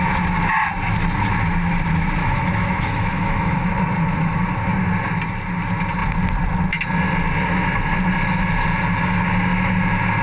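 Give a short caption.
Mazda MX-5 cup racer's four-cylinder engine running hard on track, heard from inside the open cockpit.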